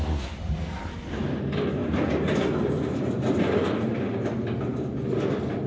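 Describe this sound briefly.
Metal flatbed hand cart rolling over a concrete store floor: a steady rolling rumble from its wheels, with the frame rattling.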